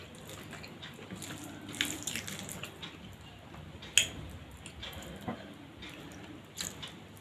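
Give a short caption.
A person chewing food with the mouth close to the microphone: many small, irregular wet clicks and smacks.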